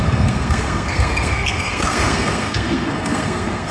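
Badminton rally: a racket striking the shuttlecock with sharp cracks, twice about two seconds apart, the second at the very end, with footfalls and a shoe squeak on the court mat in between.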